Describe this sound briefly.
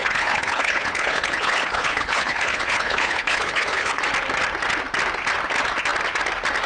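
Audience applauding.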